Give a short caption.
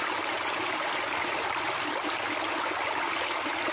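Rushing river water, a steady, unbroken rush of white-water rapids.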